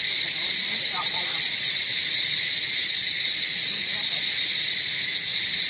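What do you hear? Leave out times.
Steady, high-pitched buzzing of an insect chorus, holding one even pitch without a break.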